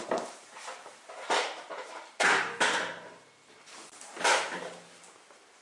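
Young puppies making short noises: a few sudden sounds with gaps between them, the loudest about two and four seconds in.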